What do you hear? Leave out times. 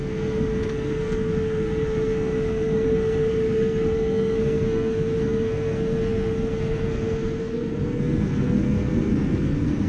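Cabin noise of a Boeing 787 Dreamliner taxiing: a steady low rumble with the hum of its Rolls-Royce Trent 1000 engines.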